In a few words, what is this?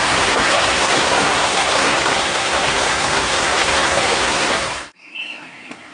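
running water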